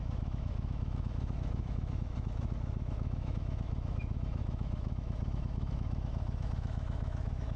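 Harley-Davidson Sportster's V-twin engine running at a steady speed while the bike is ridden, with no revving or shifting.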